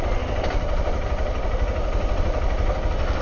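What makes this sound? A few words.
motorcycle engine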